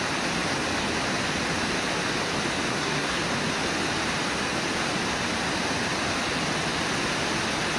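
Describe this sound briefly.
A waterfall rushing steadily: an even, unbroken wash of falling water with nothing else standing out.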